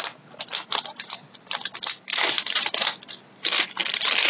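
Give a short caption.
Trading-card packaging being opened by hand: a sealed box cut open and a silver foil pack wrapper torn and crinkled in a run of short crackling bursts.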